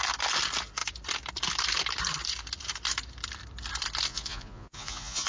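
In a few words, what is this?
snack wrapper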